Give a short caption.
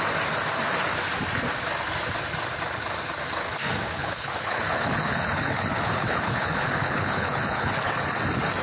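Mercedes-Benz 2634 tractor unit's diesel engine running at low speed as the truck and semi-trailer manoeuvre slowly.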